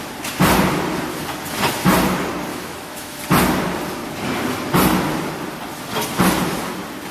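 Press of an automatic sheet-metal blanking line cycling, with a sharp metal impact at each stroke about every one and a half seconds, five in all. Each impact trails off in a ringing tail, and some are preceded by a lighter knock.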